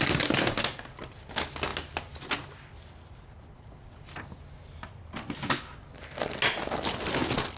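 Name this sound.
plastic wrap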